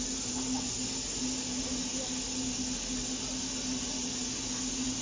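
Steam locomotive blowing off steam: a loud, steady high hiss, with a low steady hum underneath.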